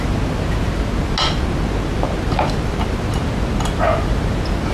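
Scattered light clicks and ticks of a small screwdriver and tweezers on a tiny screw being driven back into an O gauge model locomotive's bogie, with one sharper click about a second in.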